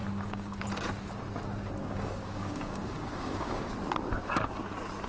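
Chairlift terminal machinery humming steadily. A few sharp clacks sound near the start. The hum fades after about two seconds, leaving a rustling noise and a few louder knocks near the end.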